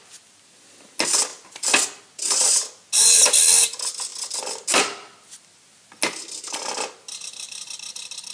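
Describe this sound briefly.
Homemade wooden useless machine cycling several times: its toggle switch clicking, a small motor whirring as the arm swings out to push the switch back, and the wooden lid clacking shut, in short bursts with quiet gaps between.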